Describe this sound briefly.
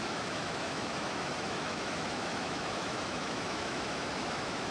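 Fast-flowing white water of the Köprülü River rushing through its rocky canyon, a loud, steady rush with no breaks.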